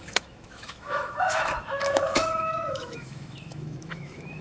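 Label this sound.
rooster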